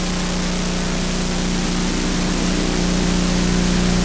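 Steady hiss with a low, even hum and no other events: the background noise of the audio channel, with no speech.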